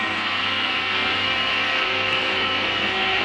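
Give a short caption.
Railway stoneblower track-maintenance machine running on its diesel engine as it moves slowly past.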